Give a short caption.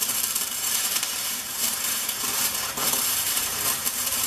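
MIG welding arc laying a weld on steel rectangular tubing.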